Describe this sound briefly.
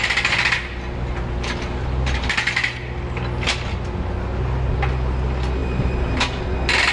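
Several short bursts of rapid mechanical hammering, like a pneumatic breaker at roadworks beside the tramline.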